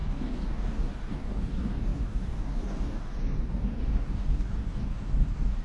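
Breaking surf from a heavy ocean swell: a steady wash of noise with a deep rumble underneath and wind buffeting the microphone.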